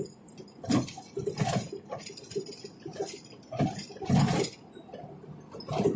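Irregular knocks and clinking rattles inside a moving car's cabin as it rides over cracked, patched concrete road, a few sharp jolts a second or so apart.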